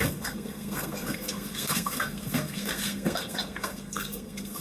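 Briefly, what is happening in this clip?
A dog with much of her lower jaw removed eating dry kibble from a wooden feeder: scattered small clicks and crunches of kibble against wood and teeth, with pieces dropping out now and then.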